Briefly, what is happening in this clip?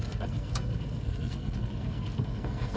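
Steady low rumble with scattered sharp clicks and knocks of a wire-framed mesh crab pot being handled and lifted in an aluminium boat, a mud crab caught inside.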